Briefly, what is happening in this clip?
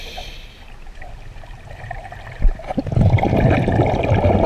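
Scuba diver breathing through a regulator underwater. Long rumbling bubble exhalations alternate with short hissing inhalations, about four breaths in a slow, even rhythm.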